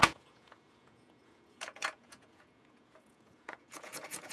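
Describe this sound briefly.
Intermittent woodshop handling sounds: sharp clicks and knocks of wood and metal tools being picked up and set down.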